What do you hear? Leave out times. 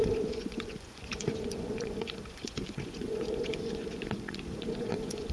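Muffled underwater sound picked up by a waterproof camera held below the surface while snorkeling.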